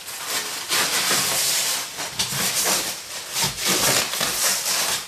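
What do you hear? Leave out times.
Clear plastic wrap and bagging crinkling and rustling as it is pulled off the printer and bunched up by hand.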